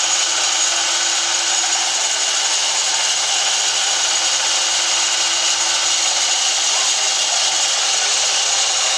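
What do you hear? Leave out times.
Sawmill band saw running its blade through a thick timber, a steady hiss with a high whine.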